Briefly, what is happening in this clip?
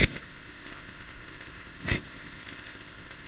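Single-cylinder four-stroke dirt-bike engine of a snowbike running at low revs.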